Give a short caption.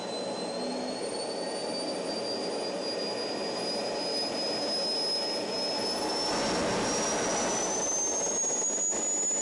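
Homemade jet engine spinning up: a whine climbs steadily in pitch as the compressor and turbine gain speed, over a rushing roar that grows louder throughout.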